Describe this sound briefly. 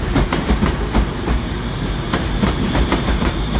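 A TransPennine Express multiple-unit train running past at low speed, its wheels rumbling and clicking over rail joints and pointwork.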